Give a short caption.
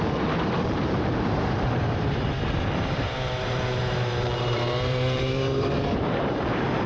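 Air-cooled 70 cc Polini minimotard engine revving up and down as the bike accelerates and slows for corners, its pitch climbing and dropping several times. The engine is heard from on board, over a steady rush of noise.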